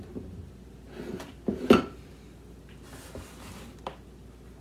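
A few light knocks and clinks of kitchen dishware being handled, the sharpest about two seconds in and one more small knock about four seconds in, in an otherwise quiet kitchen.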